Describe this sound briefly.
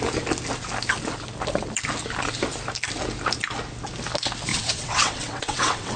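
Close-miked eating: a deep-fried creamy mozza ball being chewed, with many small crunches and wet mouth clicks, over a steady low hum.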